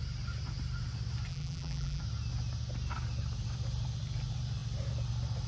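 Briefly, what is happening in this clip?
Soft hoofbeats of a young horse trotting and cantering on grass under saddle, with a few faint ticks, over a steady low rumble and a high, even insect hiss.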